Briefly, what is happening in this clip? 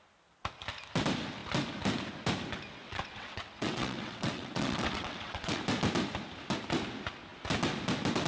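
Aerial fireworks display.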